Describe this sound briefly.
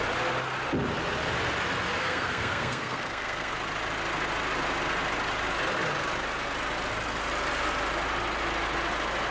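Front-loader tractor's diesel engine running as the tractor drives and reverses, its note rising and falling slowly with the revs.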